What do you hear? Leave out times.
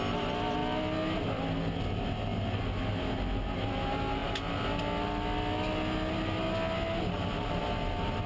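Race car engine heard from inside the cockpit, pulling hard through the gears: the pitch climbs again and again and drops back at each upshift.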